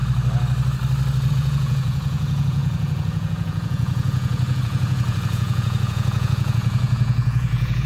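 Triumph parallel-twin motorcycle engine idling steadily with an even, low pulse. Near the end a short, held pitched sound cuts in briefly over it.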